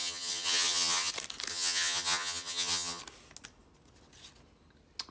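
The wrapper of an O-Pee-Chee Platinum hockey card pack being torn open by hand and crinkled, a dense crackling that lasts about three and a half seconds. A single click follows near the end.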